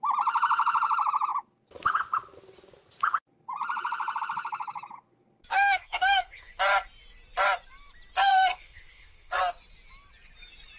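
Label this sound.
animals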